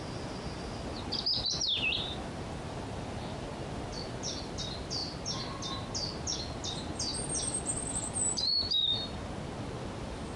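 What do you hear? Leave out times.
European robin singing: four high, warbling phrases with pauses between them, two of them long runs of quick short notes.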